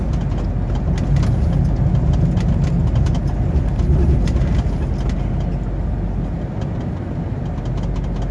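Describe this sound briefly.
Truck's diesel engine and road noise heard from inside the cab while driving: a steady low rumble that swells a few times as the engine pulls.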